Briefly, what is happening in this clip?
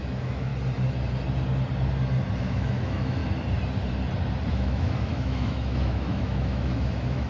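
Norfolk Southern intermodal freight train rolling past, its trailer and container cars making a steady rumble of wheels on rail.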